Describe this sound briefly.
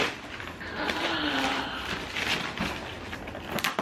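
Cardboard shipping box being opened by hand: packing tape peeling and tearing, and cardboard flaps scraping and rustling.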